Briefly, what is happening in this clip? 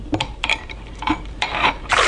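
Metal spoon clinking against ice cubes and a glass bowl of ice water, with scattered sharp clicks.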